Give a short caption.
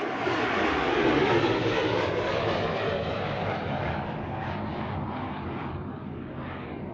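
An airplane flying past.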